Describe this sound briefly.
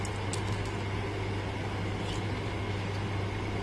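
Steady low machine hum with a hiss over it.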